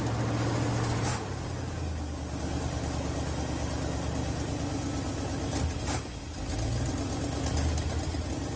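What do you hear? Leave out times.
1982 GMC pickup's carbureted engine running steadily, its revs rising and falling a few times as the throttle is worked by hand at the Edelbrock carburetor.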